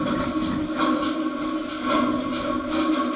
Latvia, Ventspils, singing watchtower
contact microphone recording. the tourists climbs to watchtower and then my friend tries to play some percussion...